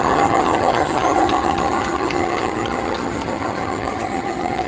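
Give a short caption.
LGB garden-scale model train running along the track.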